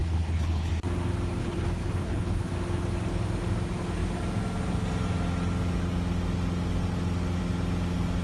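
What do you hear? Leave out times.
Cessna's engine and propeller droning steadily at cruise, heard inside the cabin, with a strong low hum.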